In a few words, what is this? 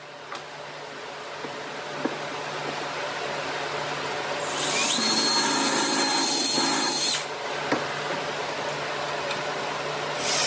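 cordless drill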